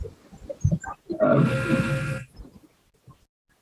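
A person's drawn-out, hesitant "uhh" over a video call, starting about one and a half seconds in and lasting about a second, with a few faint ticks before it and otherwise near silence.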